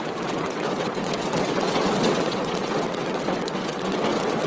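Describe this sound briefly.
Hail and rain hitting a car's roof and windows, a dense, steady patter of small ice impacts heard from inside the car.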